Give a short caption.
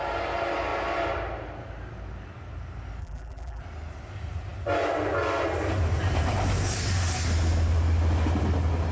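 Metro-North train horns.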